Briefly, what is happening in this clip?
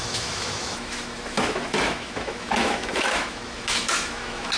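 Ice cubes clinking and knocking as they are dropped into a tall glass tumbler.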